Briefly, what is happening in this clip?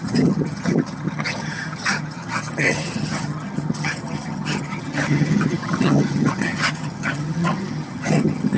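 A pit bull-type dog making short, irregular sounds while nosing and digging at a hole in the lawn.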